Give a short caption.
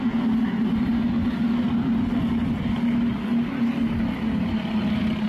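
Several kid karts racing on a dirt oval, their small engines running hard together as one steady, unbroken drone.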